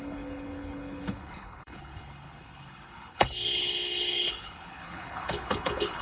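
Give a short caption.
Car horns from many different cars honked one after another, each pressed from the driver's seat. Most are short single or double taps.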